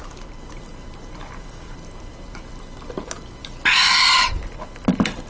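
A slurping sip of iced lemon sparkling water drawn through a straw, heard as one short noisy burst about three and a half seconds in, followed by a couple of light clicks.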